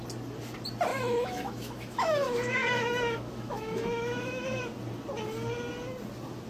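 An otter whining in a series of five drawn-out, high calls, each dropping quickly in pitch and then held, about a second or two apart.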